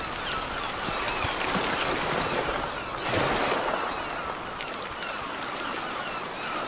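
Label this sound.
sea waves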